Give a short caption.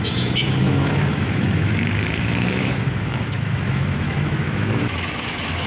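Busy city street traffic: jeepney and other vehicle engines running close by, with people's voices around.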